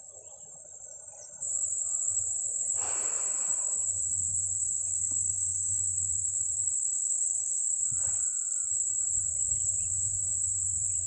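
Insects in a steady high-pitched shrilling chorus, which gets abruptly louder about a second in. A brief rustling sound is heard about three seconds in.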